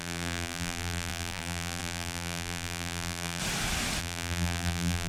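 Outdoor rushing noise with a heavy, uneven low rumble, typical of wind on the camera microphone, and a sharp click about one and a half seconds in.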